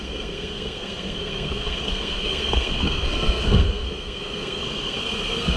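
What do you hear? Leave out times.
Whitewater rapid rushing and churning around a kayak, with paddle strokes and splashing.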